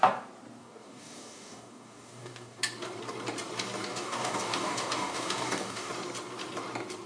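Electric sewing machine stitching through tubular webbing: it starts about two seconds in, runs steadily with a rapid needle clatter for about five seconds, and stops near the end. A couple of sharp clicks come right at the start.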